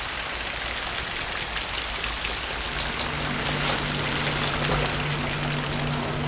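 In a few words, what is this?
noise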